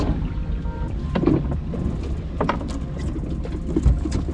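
Steady low rumble with a few short knocks and clatters from gear being handled in a fishing boat.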